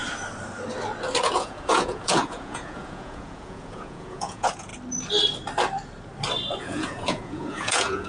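Scattered sharp plastic clicks and knocks as a motorcycle's plastic instrument-cluster housing is handled, unclipped and lifted off, the loudest knock near the end.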